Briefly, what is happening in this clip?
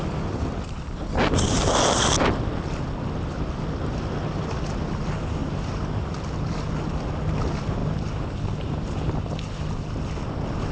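Water of a sailing trimaran's bow wave rushing past the hull, with wind buffeting the microphone.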